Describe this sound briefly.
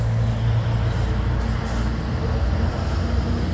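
Outdoor background noise.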